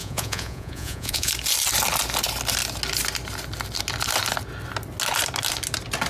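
Wax paper wrapper of a 1987 Topps baseball card pack crinkling and tearing in the hands in several short bursts, as the card stack is worked free of the wrapper and the stick of gum stuck to it.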